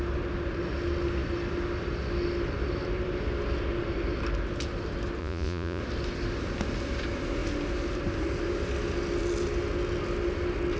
Binckhorst Harbour, Saturnusstraat
ship leaving harbour, cranes. Telinga Parabolic mic. Binckhorst Mapping Project